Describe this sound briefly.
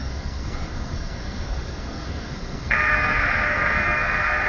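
Handheld two-way radio keyed open without speech.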